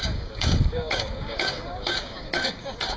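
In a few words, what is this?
cannon loading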